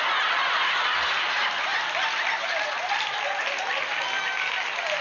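Audience laughing and applauding. The sound swells at once, is loudest about half a second in, and slowly dies down.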